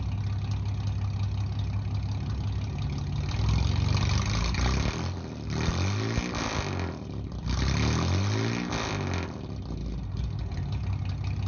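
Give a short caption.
1956 Chevrolet 235 cubic-inch inline-six running through straight-piped dual exhaust with split headers and no mufflers. It idles steadily, with the throttle blipped several times into short revs that rise and fall back to idle.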